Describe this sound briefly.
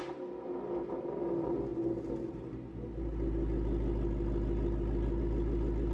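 2024 Mustang GT's 5.0 L Coyote V8 running through a Corsa Extreme Dark Horse cat-back exhaust on its first cold start after sitting overnight.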